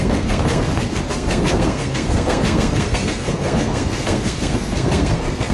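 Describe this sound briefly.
Moving excursion train heard from its open passenger car: a loud, steady rumble with wheels clattering on the rails.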